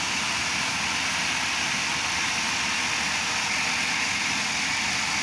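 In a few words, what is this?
combine harvester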